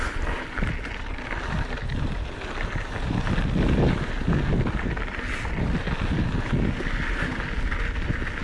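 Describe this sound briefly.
Wind buffeting the camera microphone as a Specialized Epic 8 Evo mountain bike rolls fast over a dry dirt trail. Under it is a steady rumble and rattle of the tyres and bike over the rough ground.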